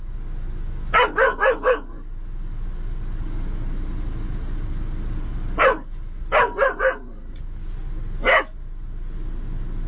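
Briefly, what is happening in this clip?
A young Doberman barking inside a vehicle: about sixteen sharp barks in volleys of one to four.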